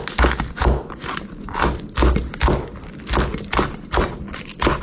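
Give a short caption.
Chinese cleaver chopping green onions on a wooden cutting board.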